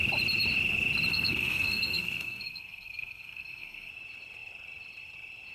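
Insects trilling: one steady high-pitched trill throughout, with another insect chirping in quick pulsed groups during the first half. A low rustling noise underneath stops about two seconds in, along with the chirping.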